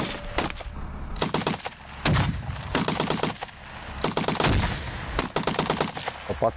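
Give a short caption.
Live-fire gunfire: a few separate shots.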